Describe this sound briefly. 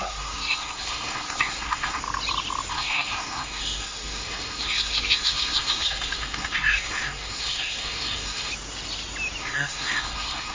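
Outdoor animal chorus.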